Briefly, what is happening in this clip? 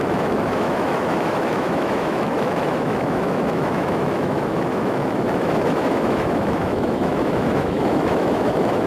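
Airbus A380-800's four jet engines during its landing rollout, a steady, even rushing noise with no distinct whine.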